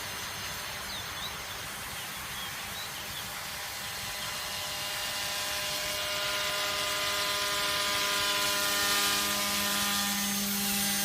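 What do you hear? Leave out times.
Radio-controlled paramotor's motor and propeller whining in flight, several steady tones together.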